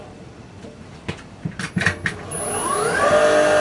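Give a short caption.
Electric drive of the Uzor-N1 cold-forging machine running its pipe-bender rollers, rolling a 20×20 mm square steel tube with a steady whine.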